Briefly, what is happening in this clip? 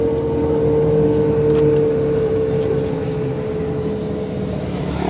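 A steady hum.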